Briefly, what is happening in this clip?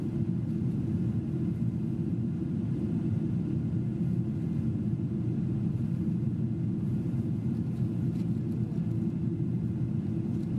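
Steady low rumble of a Boeing 777-200 airliner in flight, heard from inside the passenger cabin: engine and airflow noise, even and unchanging throughout.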